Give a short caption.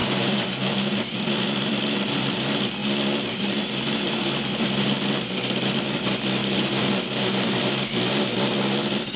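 Cordless drill turning a hole saw through 4 mm 6061 aluminium plate.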